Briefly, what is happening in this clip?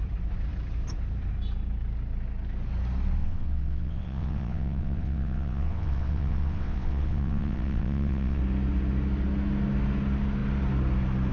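In-cab sound of a 1995 Mitsubishi Pajero short-wheelbase's 2.8-litre diesel engine with automatic transmission, accelerating with its note rising in steps through the gears.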